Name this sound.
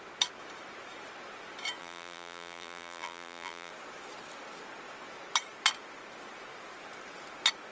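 knife on plate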